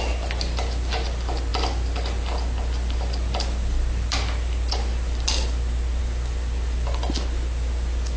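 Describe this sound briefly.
Light metal clicks and clinks as the compound slide of a 1950 LeBlond Regal lathe is taken apart by hand, its nut and washer loosened and lifted off.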